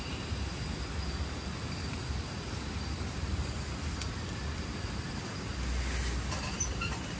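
Split firewood burning in a small folding fire pit: a steady low rush of flame with a few sharp crackles in the second half.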